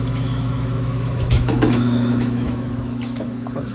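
A few short knocks and clicks about one and a half seconds in, over a steady low hum.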